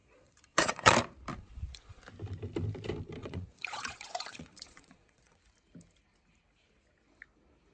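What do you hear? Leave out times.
Water splashing and sloshing in a plastic tub as a hand reaches in among die-cast toy cars and lifts them out, dripping.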